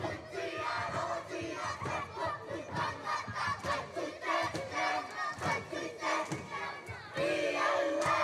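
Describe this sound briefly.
A children's kapa haka group performing a haka: a rhythmic shouted chant punctuated by slaps and stamps.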